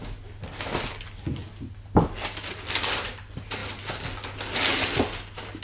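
Cardboard shoebox being opened and a sneaker taken out: soft rustling and handling sounds, with a sharp knock about two seconds in.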